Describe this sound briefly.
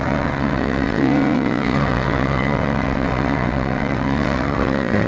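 2009 TM Racing EN 250 F four-stroke single-cylinder enduro engine heard on board while riding, running at part throttle and revving up and falling back again in about half a dozen louder bursts of throttle.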